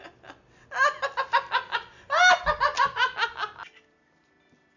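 A man's loud, gloating laugh: a few short chuckles, then two long runs of rapid 'ha' syllables, the second the loudest, stopping about four seconds in.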